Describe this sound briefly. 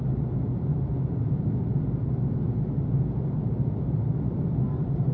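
Steady running noise inside the cabin of an E4 series double-decker Shinkansen: a low rumble of wheels on track.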